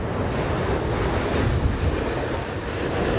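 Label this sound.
jet airliner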